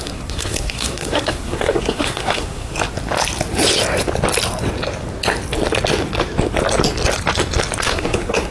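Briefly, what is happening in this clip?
Close-miked biting and chewing of a cheese-filled white loaf with a baked crust.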